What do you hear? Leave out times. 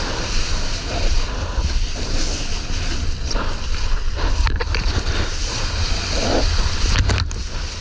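Ocean whitewater rushing and splashing right around a surfboard-mounted GoPro, with a heavy low rumble of wind and water buffeting the microphone.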